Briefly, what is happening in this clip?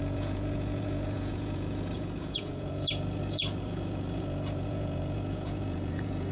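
Newly hatched chicks peeping.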